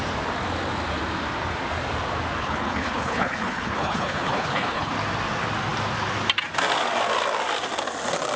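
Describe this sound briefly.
Skateboard wheels rolling over concrete pavement, a steady rumble that breaks off abruptly a few times.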